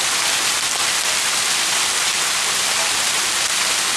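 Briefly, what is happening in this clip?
Steady rain: an even hiss with scattered faint drop ticks.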